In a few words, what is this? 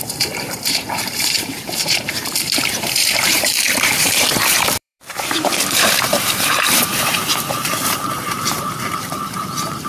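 water splashing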